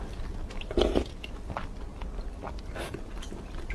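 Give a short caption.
Close-miked eating sounds: slurping milk tea from a wooden spoon and chewing soft, sticky mouthfuls of tapioca pearls and glutinous rice balls, in short irregular bursts.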